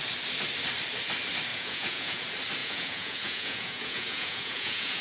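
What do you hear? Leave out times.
Rollem TR 30 sheet-fed print-finishing machine running steadily, a continuous hissing mechanical noise.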